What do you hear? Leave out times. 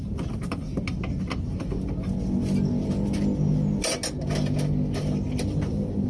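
Scattered metallic clicks and clinks of hand work on a truck's battery wiring.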